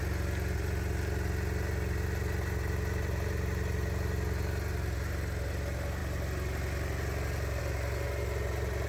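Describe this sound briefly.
BMW F 800 GS's parallel-twin engine idling steadily through its stock exhaust.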